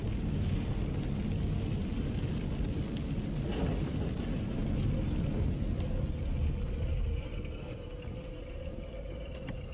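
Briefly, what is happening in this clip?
In-car dashcam noise of a car driving on a wet road in rain.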